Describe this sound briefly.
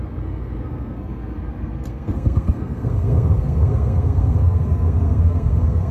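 Trane gas furnace start-up.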